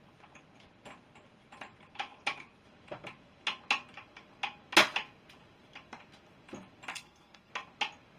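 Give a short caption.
Hand tools and small metal parts clicking and tapping against an aluminium Honda CB350 crankcase as a tab washer and bolt are fitted on the selector drum. The clicks are irregular, with a few sharper, louder ones.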